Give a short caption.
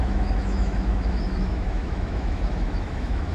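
Steady low rumble of road traffic that swells now and then, with faint, short, high chirps recurring over it.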